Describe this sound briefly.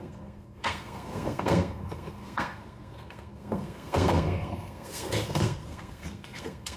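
Old molded car carpet being pulled up and wrestled out of the footwell.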